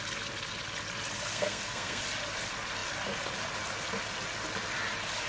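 Freshly sliced onions sizzling steadily in hot oil with whole spices in a large aluminium pot, stirred with a wooden spoon. This is the start of frying the onions toward golden brown.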